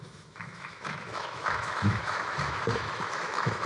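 An audience applauding, the clapping building up about a second in, with a few footsteps thumping on the stage.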